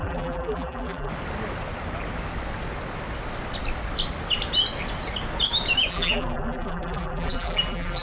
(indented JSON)
{
  "title": "Rue des Pélicans, Aix-les-Bains, France - Fauvettes",
  "date": "2022-07-12 11:30:00",
  "description": "Près du Sierroz allée Marcel Mailly, les fauvettes sont sans concurrence à cette époque, le niveau du Sierroz est très bas .",
  "latitude": "45.70",
  "longitude": "5.89",
  "altitude": "239",
  "timezone": "Europe/Paris"
}